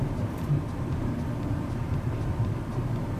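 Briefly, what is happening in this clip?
Rubber-tyred automated guideway train of the Kanazawa Seaside Line running steadily along its concrete guideway, heard from inside the front car as a continuous low rumble of tyres and motors. A few faint clicks come through it.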